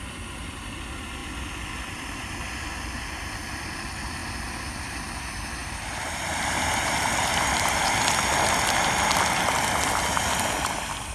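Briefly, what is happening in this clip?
Steady low outdoor rumble with wind on the microphone.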